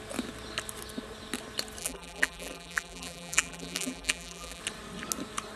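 Crisp, irregular crunching clicks, about three a second, as the hard shell of a dung beetle is chewed close to the mouth, over a faint steady hum.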